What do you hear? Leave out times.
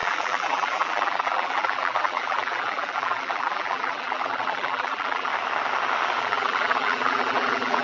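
Steady rain falling, an even hiss throughout.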